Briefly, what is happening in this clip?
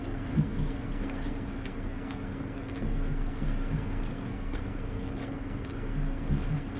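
Trading cards and clear plastic card sleeves handled close to the microphone: scattered light clicks and rustles.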